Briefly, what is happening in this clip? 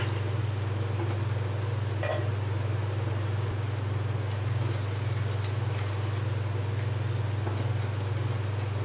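Water poured from a bowl onto sugar in a nonstick pan, with a few light knocks, over a steady low hum.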